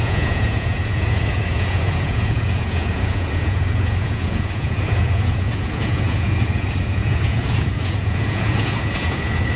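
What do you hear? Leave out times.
Steady hiss of rain.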